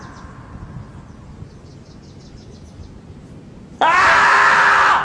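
A single loud, drawn-out scream of about a second, starting suddenly about four seconds in with a quick rise in pitch: the 'screaming marmot' meme yell, a human scream dubbed over a standing marmot.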